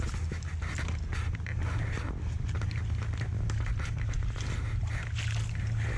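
Low, steady wind rumble on the microphone of a camera worn while walking, with irregular crunching footsteps in mud and on rubble.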